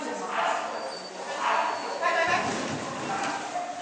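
A handler's voice calling several short commands to a dog running an agility course.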